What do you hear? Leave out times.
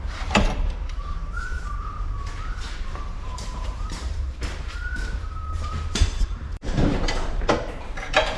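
Scattered metal clanks and knocks of a long pry bar levering at the lower control arm's ball joint on a Peugeot 206, the joint stuck tight in the knuckle, over a steady low rumble.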